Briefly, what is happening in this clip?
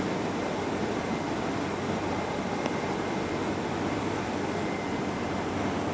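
Madrid Metro Serie 2000 electric train running into an underground station: a steady, loud rumble of wheels on rail.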